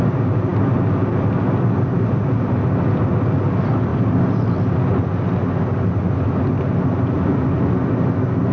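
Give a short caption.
Steady engine and tyre noise of a car driving at road speed, heard from inside the cabin.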